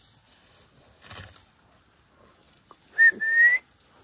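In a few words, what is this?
whistle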